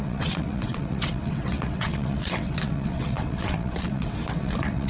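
A tarot deck being shuffled overhand by hand: cards snapping and sliding against each other in quick, irregular little slaps, a few a second.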